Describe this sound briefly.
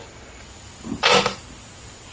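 Steel parts of a transfer-case clutch pack and its shim-setting tool being handled on a wooden bench.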